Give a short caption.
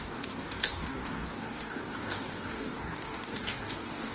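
Clear plastic packet crinkling, with scattered clicks and one sharper click as it is handled and a small remote is pulled out, over a steady background hiss.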